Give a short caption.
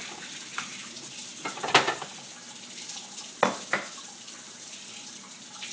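Kitchen faucet running steadily into a sink, the stream splashing over a child's hands and the item being rinsed.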